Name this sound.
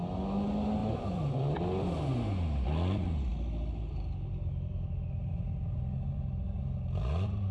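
4x4 engine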